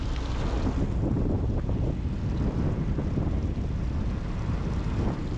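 Wind buffeting the microphone aboard a sportfishing boat under way, over the boat's low steady rumble and rushing water.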